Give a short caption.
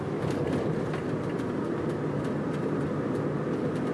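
Road and engine noise heard from inside a moving Mitsubishi car.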